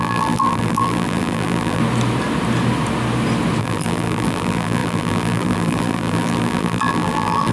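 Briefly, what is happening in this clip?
Small metal fly-tying tools, the whip-finish tool and bobbin holder, giving faint light clinks while the thread head of a fly is whip-finished.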